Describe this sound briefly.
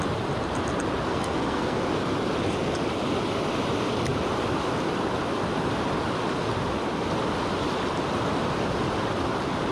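River rapids rushing over rocks: a steady, loud rush of whitewater.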